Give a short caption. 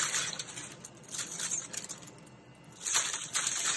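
Kittens at play with a stuffed toy mouse and a fabric cat tunnel: irregular bursts of crinkly rustling with small clicks and taps.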